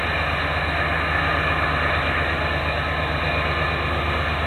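Diesel locomotives at the head of a CSX freight train running as they come out of a tunnel toward the listener: a steady low engine drone with a hiss of noise above it, slowly getting louder.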